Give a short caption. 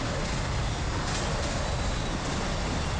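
Autorack freight train rolling past steadily, its cars and wheels giving a continuous rumble on the rails, with wind buffeting the microphone.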